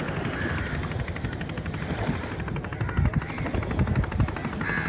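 Boat engine chugging with a fast, even pulse.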